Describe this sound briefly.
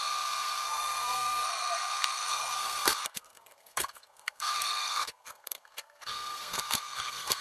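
Benchtop drill press drilling bolt holes through a steel automatic-transmission flex plate: three stretches of steady drilling with a whine, with clicks and knocks in between as the plate is moved to the next hole.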